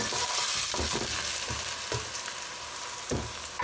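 Grated onion and green chilies sizzling in hot oil in a stainless steel pan, stirred with a metal spoon that scrapes and clicks against the pan. The sizzle grows quieter through the second half.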